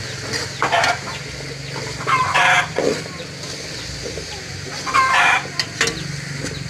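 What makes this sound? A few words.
chicken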